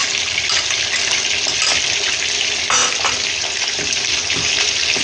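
A steady sizzling hiss, with a few sharp clinks of a metal spoon against a glass bowl and a wok as yogurt is scraped in; the loudest clink comes about two and a half seconds in.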